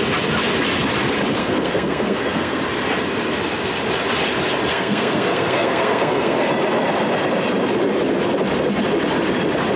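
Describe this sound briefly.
Freight cars of a long mixed manifest train rolling past: a steady loud rumble and clatter of steel wheels on the rails, with a continual run of wheel clicks.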